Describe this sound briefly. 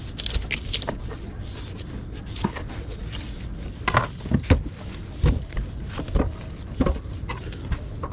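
Kitchen knife cutting a peeled watermelon on a plastic cutting board: irregular knocks of the blade against the board and short scrapes as it slices through the flesh, over a steady low hum.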